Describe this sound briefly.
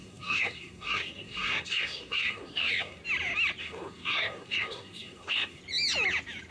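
A small flock of songbirds chattering with rapid, harsh, squeaky calls in dense runs.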